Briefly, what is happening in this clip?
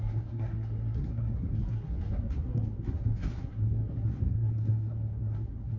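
A local passenger train running along the line, heard from inside the carriage: a steady, loud low hum and rumble with scattered sharp clicks and knocks from the wheels and running gear.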